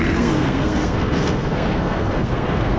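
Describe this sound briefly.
Yamaha motocross bike's engine heard from a camera on the bike while riding a dirt track, its pitch repeatedly rising and falling as the rider opens and closes the throttle and shifts.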